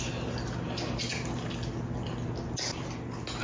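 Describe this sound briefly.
Close-up eating sounds of people eating amala with ewedu and gbegiri: scattered wet mouth clicks, lip smacks and squishes of soft food.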